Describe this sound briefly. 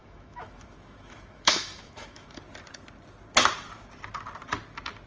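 Stiff clear plastic clamshell blister pack being prised open. Two loud snaps come as it pops apart.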